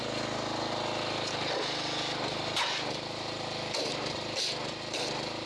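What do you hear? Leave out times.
Pressure washer starting up suddenly and running steadily, its jet of water blasting into a bucket of car-wash soap and water and churning it into foam.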